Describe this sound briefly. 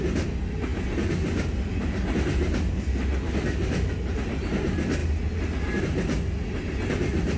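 Covered hopper cars of a freight grain train rolling past close by: a steady, loud rumble of steel wheels on rail, with repeated clicks of the wheels over the track.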